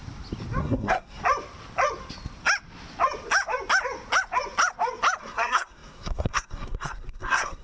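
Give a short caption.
Small dogs barking excitedly, a fast run of short, repeated barks that keeps going with little pause.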